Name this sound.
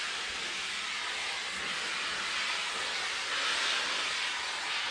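steam locomotive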